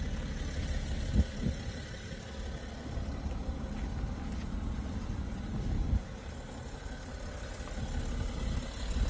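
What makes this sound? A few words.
diesel engine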